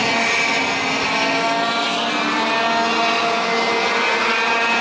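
Several ROK Senior racing karts' 125cc two-stroke engines buzzing as they race through the corners, their overlapping pitches gliding up and down as the drivers lift and accelerate.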